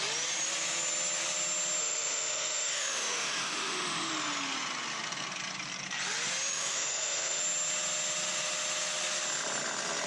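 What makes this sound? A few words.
angle grinder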